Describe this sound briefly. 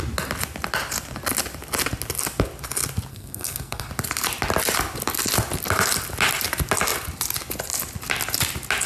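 Slime being squeezed and scooped by hand out of the wells of a plastic palette tray: a dense run of small sticky crackles and clicks.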